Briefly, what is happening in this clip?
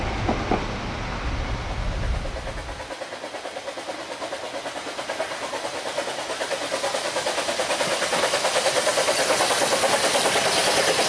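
Narrow-gauge steam train passing.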